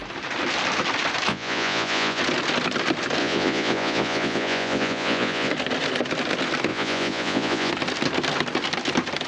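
Hail and rain pelting a motorhome's roof and roof skylight, heard from inside: a dense, steady clatter of countless small impacts.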